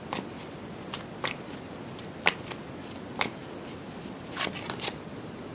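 Tarot deck being shuffled by hand: faint, irregular soft card clicks and slaps, with a quick cluster of them about four seconds in.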